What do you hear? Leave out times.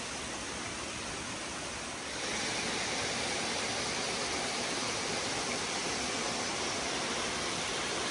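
Steady rush of running water from a partly frozen mountain waterfall and stream.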